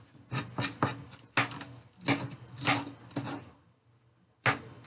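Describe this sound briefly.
Chef's knife chopping a green bell pepper on a cutting board.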